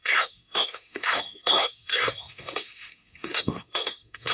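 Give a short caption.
A steel spoon scrapes and stirs coriander seeds as they dry-roast in a metal kadhai, the seeds rattling against the pan.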